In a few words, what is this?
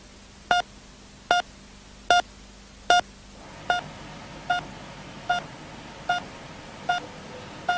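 heart monitor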